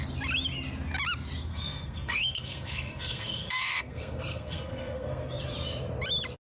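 Rainbow lorikeets chattering in a string of short, quick-gliding squawks and chirps, with one loud harsh screech about three and a half seconds in. The sound cuts off abruptly near the end.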